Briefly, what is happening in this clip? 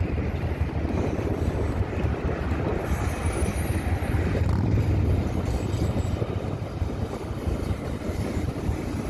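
Diesel locomotive approaching and passing at speed.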